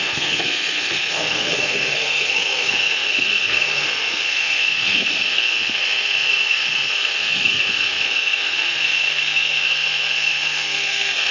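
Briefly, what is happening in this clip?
DeWalt radial arm saw running at full speed with no wood being cut: a steady motor and blade sound with a high, constant whine.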